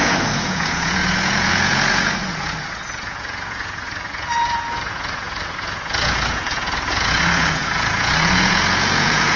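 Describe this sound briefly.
Godrej forklift's engine running and revving up and falling back in several long swells, as the truck is driven and its hydraulic mast and paper roll clamp are worked.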